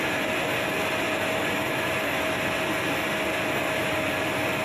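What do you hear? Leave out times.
Steady turbine whine with a rush of air from flight-line equipment, holding one pitch with no change.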